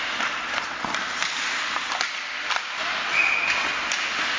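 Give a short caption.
Ice hockey skates scraping and carving on rink ice, with repeated sharp clacks of sticks and puck during a small-area game.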